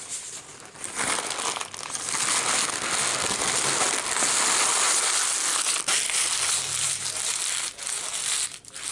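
Subway sandwich wrapper and bag being crumpled up by hand: a loud, dense crinkling and crackling that starts about a second in and dies away near the end.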